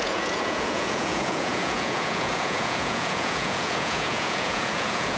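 Tokaido Shinkansen train passing through the station at high speed without stopping: a loud, steady rushing noise of air and wheels.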